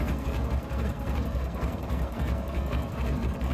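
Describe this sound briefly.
Suzuki F6A three-cylinder engine running roughly while still cold after a hard morning start.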